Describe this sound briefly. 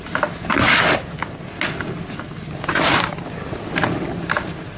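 Hands squeezing and crumbling clumps of dry powdered cement, making gritty crunching and rustling as the powder breaks up and pours back into the pile.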